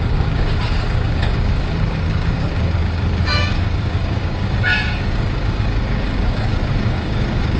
Saundatti, Saundatti road, crossroad
India, Karnataka, road traffic, bus, rickshaw, binaural
22 January 2011, ~20:00